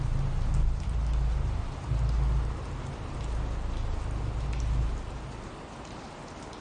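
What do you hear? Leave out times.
Steady rain falling, a recorded ambient rain bed with a constant hiss and scattered drop ticks.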